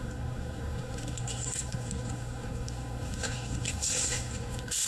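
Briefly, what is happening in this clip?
Hands handling a paper carburetor gasket and its paper and plastic packaging: soft rustling and crinkling, with scattered light clicks of small metal carburetor parts.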